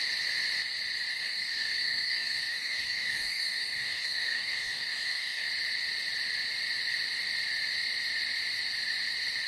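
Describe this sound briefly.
Dense night chorus of calling frogs, a steady high-pitched din that holds without a break.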